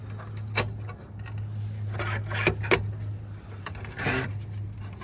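Metal tile-roof mounting brackets being slid and set against cement roof tiles and a solar panel frame: a few sharp clicks and scrapes, one about a second in, a cluster around three seconds in and a longer scrape a little after four seconds, over a steady low hum.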